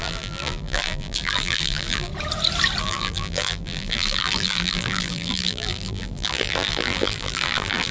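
Hands washing cut fish chunks in a basin of water: irregular sloshing, splashing and trickling as the pieces are rubbed and lifted out dripping. It is a rinse to wash off the fishy smell.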